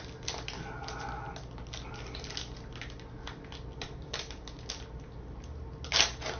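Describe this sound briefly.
Heat-sealed trading card pack wrappers being torn open and the cards inside handled: faint crinkling and crackling.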